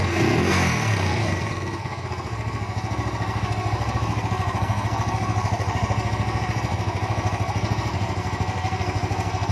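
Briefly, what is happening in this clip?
Bored-up Honda Grand's single-cylinder four-stroke engine, fitted with a reworked camshaft, idling.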